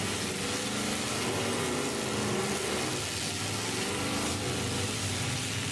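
Several demolition derby cars' engines running together, revving up and down as the cars reverse and manoeuvre in the mud.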